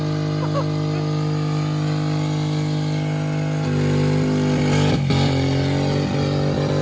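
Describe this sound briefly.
Chevrolet Equinox V6 engine held at high revs with the throttle wide open while it overheats, spraying coolant and steam, as it is deliberately run to destruction.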